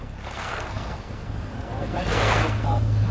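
Aluminium fishing boat's motor running, its low hum growing louder about halfway through as the boat picks up speed, with gusts of wind rushing over the microphone.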